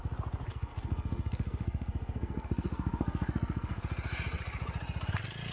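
Motorcycle engine running at low revs on a dirt track, a fast even beat of firing pulses that loosens just before the sound cuts off at the end.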